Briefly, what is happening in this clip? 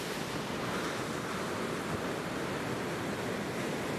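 Ocean surf: a loud, steady wash of breaking waves that swells and eases slightly.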